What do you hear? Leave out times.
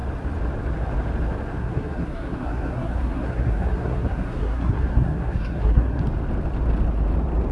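A car driving, with a steady low rumble of engine and road noise.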